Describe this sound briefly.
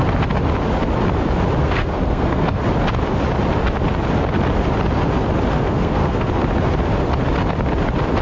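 Steady wind and road noise of a car driving at expressway speed, a constant rush with no engine note or changes standing out.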